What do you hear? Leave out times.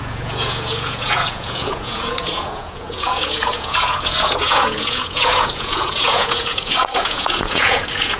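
Cow being milked by hand: rhythmic squirts of milk hitting a steel bucket partly filled with milk.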